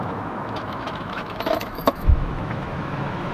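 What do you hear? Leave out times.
Cars passing on a road one after another, each swelling and fading away. There are a few sharp clicks and knocks as a car's door and roof box are handled.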